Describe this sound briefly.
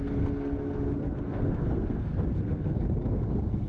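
Steady loud rumbling noise of wind and lapping sea water on an action camera's microphone held just above the waves.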